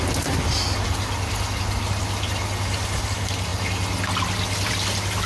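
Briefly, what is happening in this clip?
Water sloshing, splashing and dripping as bristle filter brushes are swished through a koi pond filter's vortex chamber and lifted out to drain, with a few sharp knocks. A steady low hum runs underneath.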